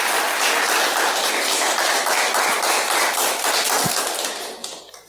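Audience applauding, many hands clapping, dying away near the end. About four seconds in there is a dull thump from the headset microphone being handled as it is taken off.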